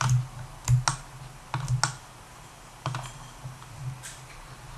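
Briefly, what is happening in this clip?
Computer mouse and keyboard clicks while working in Blender: about a dozen short, sharp clicks at irregular intervals, from Alt-clicking edge loops and pressing Ctrl+E shortcuts.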